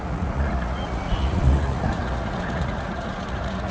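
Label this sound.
rumble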